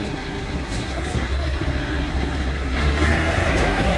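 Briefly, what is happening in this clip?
Road traffic driving over a level crossing: a heavy lorry and cars passing close by with engine rumble and tyre noise.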